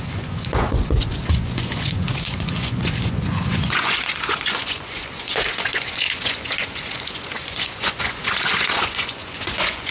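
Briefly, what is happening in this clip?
Wet mud slapped, squished and pressed down by hand onto a stone base, in short irregular bursts.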